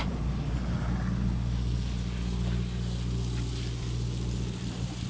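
Sportfishing boat's engine running steadily with a low, even hum, with wind and water noise over it.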